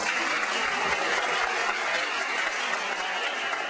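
Applause from many people clapping together, a dense steady patter that keeps up throughout.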